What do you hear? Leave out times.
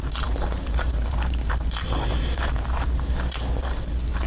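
A person eating rice, curry and fish by hand with the mouth close to the microphone: continuous chewing and biting full of small sharp clicks and crunches, over a steady low hum.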